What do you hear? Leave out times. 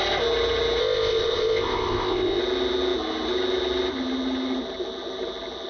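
Small battery-powered DeWalt power-tool motor driving a belt and pulley, running with a steady whine. Its pitch steps up and down several times as the speed is varied through a salvaged trigger switch.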